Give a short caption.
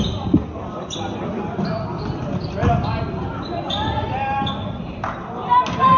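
A basketball being dribbled and passed on a hardwood gym floor, with short high sneaker squeaks, over the steady chatter of spectators in a large hall.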